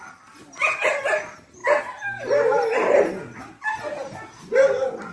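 Dogs barking and yipping in short calls, with one longer wavering whine about halfway through.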